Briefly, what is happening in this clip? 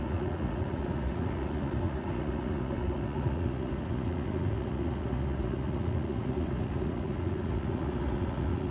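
Evcon/Coleman 80% low-NOx gas furnace running with a steady low rumble.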